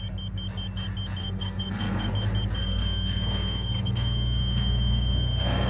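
A Stabila D-Tech laser receiver on a grade rod beeps rapidly, then changes to one steady unbroken tone a little under three seconds in. The solid tone means the receiver has reached on-grade, level with the rotating laser's beam. A vehicle engine rumbles low in the background.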